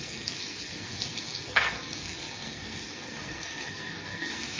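Chopped onion, just added to hot oil in a pan, sizzling steadily, with a single sharp click a little under two seconds in.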